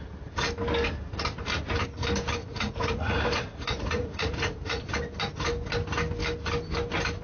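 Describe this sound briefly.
Hydraulic trolley jack being pumped by its long handle to push up the front radius arm.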